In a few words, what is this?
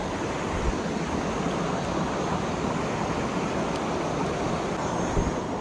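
stream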